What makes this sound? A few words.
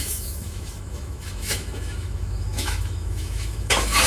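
shovel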